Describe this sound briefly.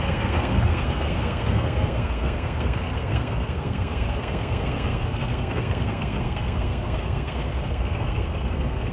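Heavy rain pelting a motorhome, heard from inside the cab: a steady hiss of drops on the windshield and body.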